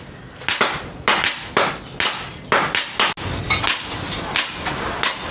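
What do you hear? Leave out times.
Steady hand-hammer blows on a red-hot steel knife blade, cut from a tractor disc plough, lying on a steel post anvil.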